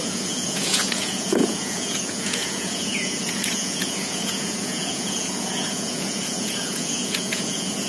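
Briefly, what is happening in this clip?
Steady chirring of insects such as crickets.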